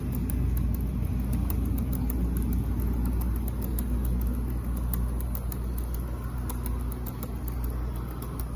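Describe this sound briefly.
Model train sleeping cars rolling past on sectional track: a steady low rumble and hum from the wheels.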